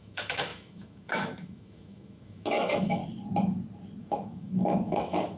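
A kitchen knife cutting into a sheet of clear slime as fingers press on it: short clicks and crackles, two on their own at first, then a denser, irregular run from about two and a half seconds in.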